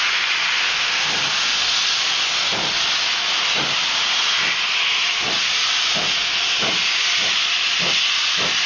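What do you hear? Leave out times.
GWR 4-6-0 steam locomotive starting a train, with a loud hiss of steam from its open cylinder drain cocks. Its exhaust beats come faster and faster as it gathers speed.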